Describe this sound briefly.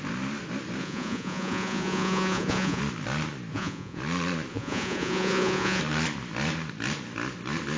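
Racing ATV engines revving up and down as quads ride past, several engine notes overlapping.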